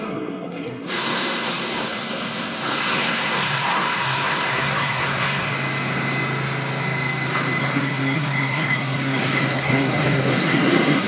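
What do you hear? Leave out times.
R68-series subway train getting under way in a tiled underground station.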